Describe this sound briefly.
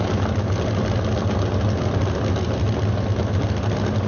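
Two supercharged nitro-burning nostalgia funny car engines idling together at the starting line, a loud, steady low rumble.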